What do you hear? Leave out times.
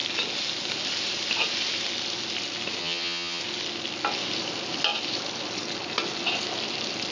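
Flying fish and green chilies sizzling in hot oil in a wok while a metal spatula scrapes and clinks against the pan.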